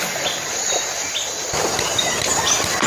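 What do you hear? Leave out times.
Riverside ambience: a steady high drone of insects with scattered short chirps.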